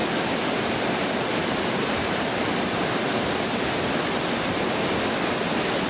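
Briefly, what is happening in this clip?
River whitewater cascading down a drop into a churning pool: a steady, loud rushing of water that does not change.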